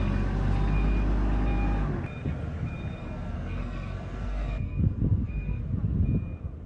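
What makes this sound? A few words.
forklift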